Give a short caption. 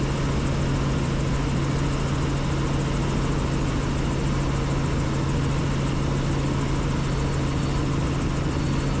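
Helicopter running, a steady loud drone with a strong constant low hum and no change in pitch or level.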